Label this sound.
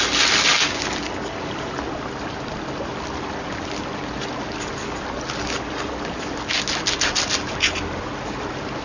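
plastic wrap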